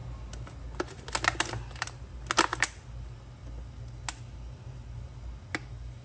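Thin plastic water bottle, used as a makeshift funnel in the oil filler, crackling and clicking as it is handled and pushed into place: a quick cluster of sharp clicks between about one and two and a half seconds in, then a few single clicks. A steady low hum runs underneath.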